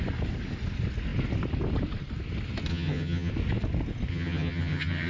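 Wind buffeting the microphone of a camera on a moving mountain bike, over the rumble of knobby tyres on a dirt trail and frequent rattles and clicks from the bike jolting over bumps.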